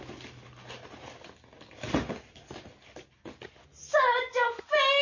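Cardboard box flaps and packaging handled and pulled open, with light rustles and clicks and one sharp knock about two seconds in. Near the end a child starts singing held notes.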